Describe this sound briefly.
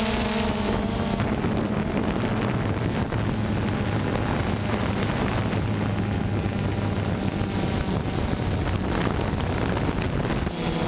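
DJI Phantom 2 quadcopter's motors and propellers humming in flight, picked up by the onboard camera.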